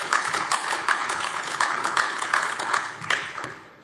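Applause from parliament members, many hands clapping, dying away near the end.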